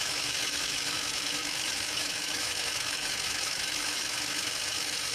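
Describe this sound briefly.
A small machine running steadily: an even mechanical whir and hiss with a few faint steady tones, unchanging throughout.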